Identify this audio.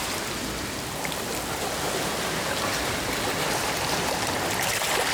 Soundscapes > Nature
Waves and wind
Wind noise in Calanques National Park and waves.